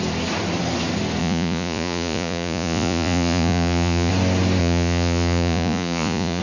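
A steady low mechanical drone with overtones, like a running engine, shifting slightly in pitch a couple of times.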